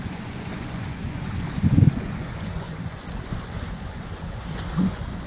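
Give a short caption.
Wind over choppy lagoon water with small waves lapping, and low wind rumble on the microphone.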